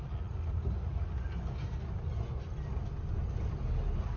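Steady low rumble of a truck's diesel engine running.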